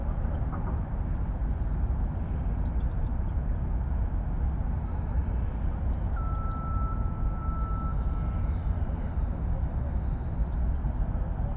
Berlin Tempelhof West
catching city drones and sonic energy on former tempelhof airport. all sounds coming from far, almost no direct sources, reflections from the building, very high gain levels. most of the permanent deep hum comes from the autobahn south of tempelhof, but the city itself has an audible sound too.
(tech note: A-B 60cm NT1a, mic direction NW)